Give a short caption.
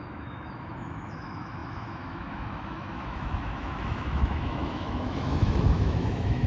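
A road vehicle passing on the street.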